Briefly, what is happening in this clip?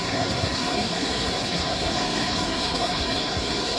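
Steady electrical hum with hiss, carrying a few faint small ticks.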